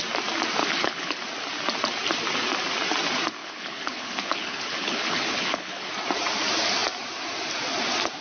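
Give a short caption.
Steady rain falling on forest leaves, a constant hiss with many irregular sharp ticks of raindrops striking nearby.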